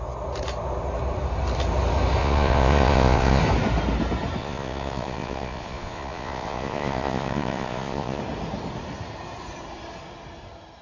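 Colas Class 56 diesel locomotive 56105, its Ruston 16-cylinder engine working hard as it accelerates past, loudest about three seconds in. A long train of tank wagons follows, rolling by on steel rails and fading away near the end.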